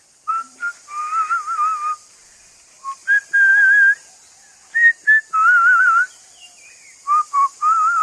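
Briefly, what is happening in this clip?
Human whistling in short phrases with gaps between them, a clear high tone that wavers in quick trills.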